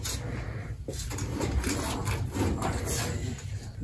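Light clicks and rubbing as a tape measure is worked against an evaporator coil and its sheet metal, over a steady low hum.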